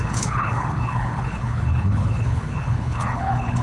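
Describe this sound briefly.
Soft rustling and light taps of a plastic pickguard being laid and pressed onto adhesive-sprayed aluminum foil over cardboard, against a steady low hum.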